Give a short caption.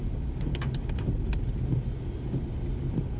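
Steady low rumble of a car driving through the rain on a wet road, heard from inside the cabin.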